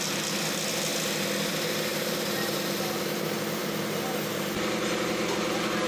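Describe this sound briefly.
Truck-mounted crane's engine running steadily.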